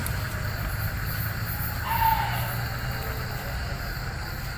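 Crickets and other night insects trilling steadily, over a low rumble. A short, slightly falling tonal note sounds about two seconds in.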